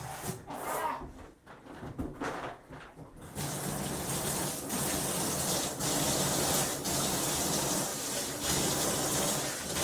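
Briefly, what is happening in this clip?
A few knocks as bathtub faucet handles are turned.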